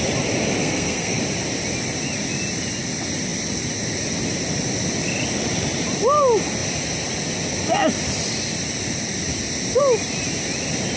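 Night insects chirring steadily, with three short calls from a night animal about two seconds apart near the middle, each rising and falling in pitch.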